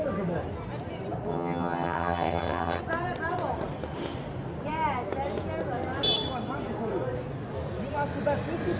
Montmartre, Paris, France - The Shell Game, Paris
Sounds from the "shell game" near Sacre Coeur.
Zoom H4n
1 August 2016, 18:30